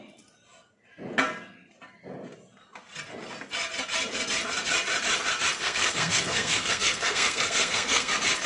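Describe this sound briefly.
Guava being grated on a stainless-steel grater over a steel plate.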